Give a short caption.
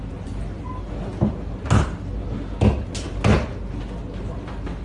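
Knocks and clatter of things being handled on a kitchen counter.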